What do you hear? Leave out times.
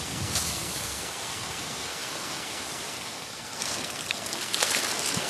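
Wind buffeting the microphone over the wash of sea on a rocky shore.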